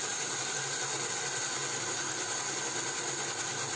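Electric blender motor running steadily at speed, grinding granulated sugar with cooking oil in a glass jug into a creamy paste.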